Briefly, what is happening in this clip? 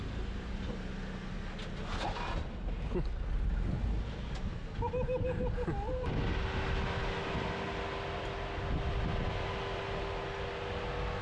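An off-road 4x4 crawling over rock.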